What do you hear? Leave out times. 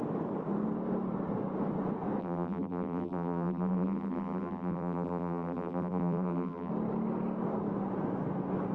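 Motorcycle engine running while riding, its pitch rising and falling over and over with the throttle, over a steady rush of road and wind noise.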